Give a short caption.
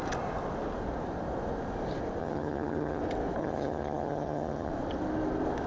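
Steady low rumble of room noise in a large, mostly empty mall food court, with a few faint clicks.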